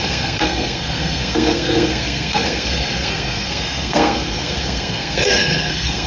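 Spatula stirring curry in a pan, with about six knocks and scrapes against the pan, two of them louder in the second half, over a steady low hum.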